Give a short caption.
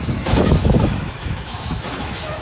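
Natural-gas automated side-loader garbage truck emptying residential carts.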